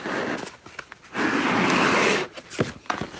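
Cardboard gift box being handled and its inner tray slid open, with paper and fabric packaging rustling, loudest for about a second near the middle, then a couple of light taps.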